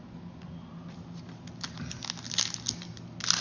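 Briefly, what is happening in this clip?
Foil wrapper of a Topps Stadium Club trading card pack being torn open and crinkled by hand.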